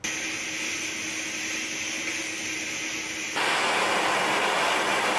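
A loud steady hiss with a faint low hum, then, about three seconds in, the louder, even hiss of a gas blowtorch flame heating a steel thumb screw red-hot; it cuts off suddenly near the end.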